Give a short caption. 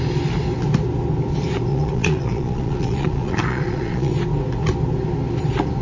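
Soft swishes and flicks of Magic.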